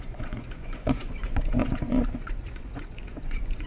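Horse-drawn cart moving along a paved road: irregular clops and rattles, with a low, throaty vocal sound from about a second in, lasting about a second.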